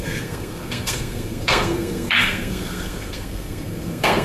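Snooker balls clicking: a few sharp knocks, the loudest a little over two seconds in, over a steady low room hum.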